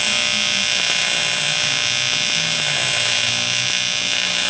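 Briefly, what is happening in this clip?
Electric arc welding.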